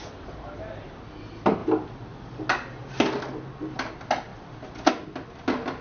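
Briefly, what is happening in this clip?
Duoetto MK2 water heater being set onto its wall mounting brackets and its straps handled: a series of irregular knocks, clicks and rattles of the casing and fittings.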